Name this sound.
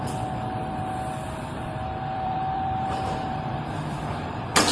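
karate gi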